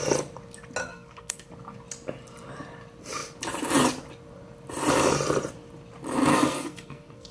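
Instant ramen noodles being slurped from a bowl: several separate slurps, each about half a second long, most of them in the second half.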